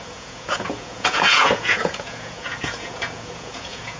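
A small hinged metal tin being handled, with a few light metallic clicks and clatters, loudest in a short cluster about one and a half seconds in.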